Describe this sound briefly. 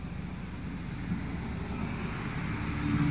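Road traffic: cars driving past on the road.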